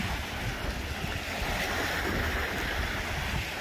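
Small surf washing up a sandy beach, a broad wash that swells in the middle, with wind rumbling on the microphone.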